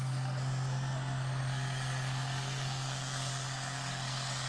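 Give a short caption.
Oliver 1955 tractor's diesel engine at full throttle, pulling a weight-transfer sled.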